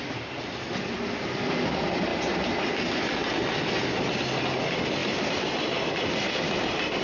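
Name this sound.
freight train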